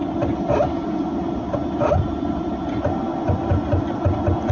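Z-axis stepper motor of a CNC-converted X2 mini mill jogging the head in small increments during a backlash check. There are two short whirring moves about one and two seconds in, then a quicker run of short, evenly spaced steps near the end, over a steady low hum.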